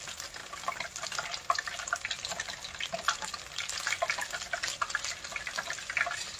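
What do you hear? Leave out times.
Flour-battered chicken pieces deep-frying in a pot of hot oil: a steady sizzle full of small crackles and pops.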